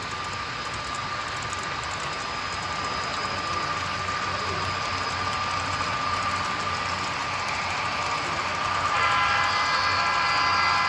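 HO-scale Union Pacific model diesel locomotives running past on the layout, a steady mechanical running sound. About eight and a half seconds in, a horn sounds, one steady blast of about two seconds.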